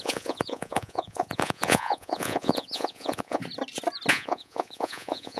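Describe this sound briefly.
Pakhoy mother hen clucking over and over while her day-old chicks peep.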